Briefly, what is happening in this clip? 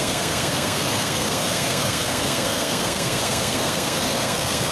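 A dam outlet discharging a high-pressure jet of water into a spray plume.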